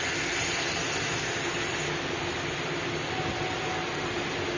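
Spice-paste gravy hissing and bubbling in a kadai on the stove just after water has been added to the fried masala, a steady hiss that slowly dies down.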